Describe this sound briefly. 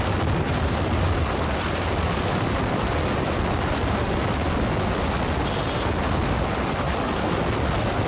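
Steady wind roar buffeting the microphone of a sport motorcycle cruising at highway speed, a deep rumble that covers any engine note.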